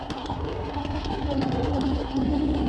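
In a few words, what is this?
motorcycle engine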